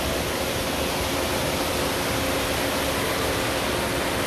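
Steady rushing noise of falling water, with a faint steady hum under it.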